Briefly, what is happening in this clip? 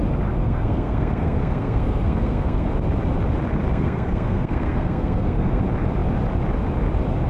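Steady, loud rush of wind over an RC glider's onboard camera microphone as the model flies through the air.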